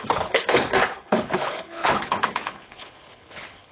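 A quick, irregular run of knocks and clatters for the first two and a half seconds or so, then much quieter.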